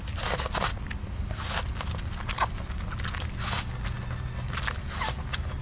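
Slurping and chewing of saucy noodles, a series of short wet mouth sounds about one every second, over a steady low hum.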